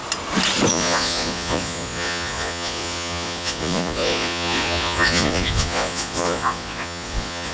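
Scattered small clicks, taps and knocks from gear being handled aboard a small fishing boat, with a few dull thumps on the deck.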